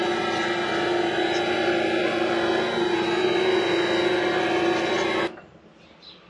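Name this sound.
lathe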